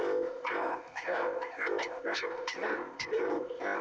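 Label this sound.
puppy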